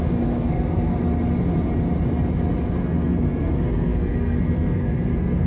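Steady drone of a crude oil tanker's engine and machinery heard on deck, a few steady hum tones over a rushing noise.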